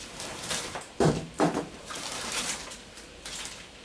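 Two sharp knocks about half a second apart, the first the louder, amid light rustling of things being handled.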